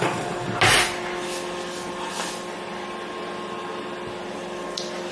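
A single sharp knock about a second in, over a steady electrical hum, with a faint click near the end.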